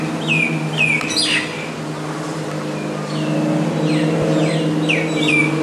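Small birds chirping in quick runs of short falling chirps, over a steady low drone from a formation of propeller aerobatic planes that grows louder from about halfway in.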